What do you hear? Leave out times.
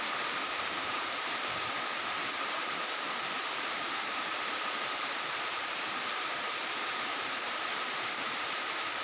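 Rain falling steadily on clay-tile roofs, a constant even hiss that neither swells nor fades.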